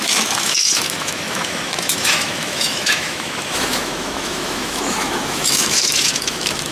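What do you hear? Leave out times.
Wood pellets scooped from a pail and poured into a metal secondary-combustion fire pit. They go in as several short rattling pours and clinks.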